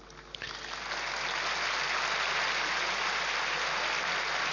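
A large audience applauding, starting about half a second in and swelling into steady applause.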